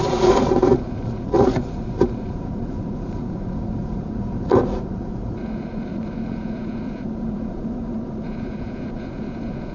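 A woven storage basket scraping as it is slid out along a wooden cabinet shelf, followed by a few light knocks and one sharp knock about four and a half seconds in, the loudest sound. A low steady hum runs underneath.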